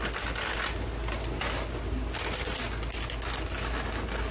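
Plastic bag crinkling as broccoli florets are shaken out of it into a pot, with irregular light crackles and taps.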